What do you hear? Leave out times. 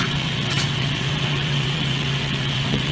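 Sawmill saw running steadily with a low hum.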